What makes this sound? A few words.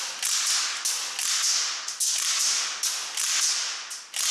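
airsoft gun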